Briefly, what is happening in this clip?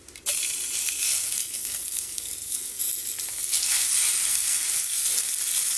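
Meat frying in a small pan on a gas-canister camping stove: a few light clicks of handling.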